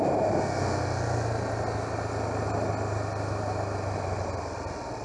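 Motorcycle engine running at low revs with wind rushing past. The rush drops after about a second as the bike slows, leaving a steady low engine hum that fades near the end.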